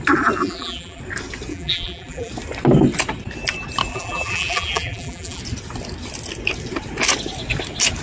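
Scattered clicks and knocks from something being handled, with one louder thump about three seconds in and a few sharp ticks later on.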